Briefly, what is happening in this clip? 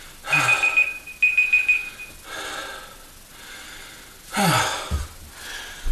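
A man breathing hard and gasping, out of breath after an all-out set of push-ups.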